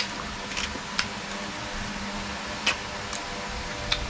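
Sparse sharp clicks and small taps as opened oyster shells are handled and picked at with the fingers, about six in all, over a faint steady hum.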